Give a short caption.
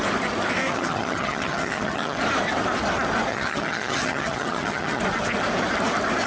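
A large flock of domestic ducks quacking, many calls overlapping without pause into a steady din.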